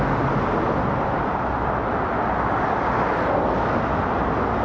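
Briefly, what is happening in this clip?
Steady dual-carriageway traffic: a continuous tyre-and-road roar from passing cars and lorries. The low hum of heavy truck diesel engines swells in and out as the lorries go by.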